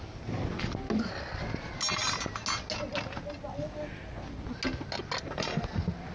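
Metal clinks and knocks of a ladle against a metal cooking pot on a wood-fired stove, with a short ringing clatter about two seconds in and a few single sharp knocks later.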